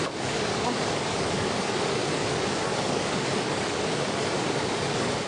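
Waterfall pouring into a rock pool: a steady rush of falling water that fades out near the end.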